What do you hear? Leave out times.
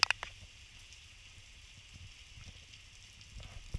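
Heavy rain falling steadily, with many sharp, irregular taps of drops striking close to the microphone.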